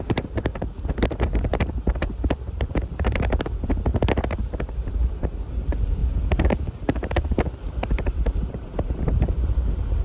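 Strong wind blowing across the microphone: a loud, constant low rumble broken by frequent crackling pops from the gusts.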